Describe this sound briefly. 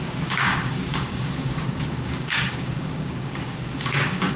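A laptop and its cables being handled and set down on a wooden desk: scattered light knocks and rustles.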